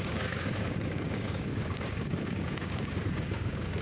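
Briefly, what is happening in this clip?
Auto-rickshaw ride: the small engine running steadily with road and traffic noise.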